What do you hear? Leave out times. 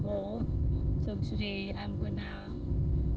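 Steady low rumble of a car being driven, heard from inside the cabin, under a woman's talking.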